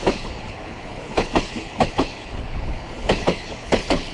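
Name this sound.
steam train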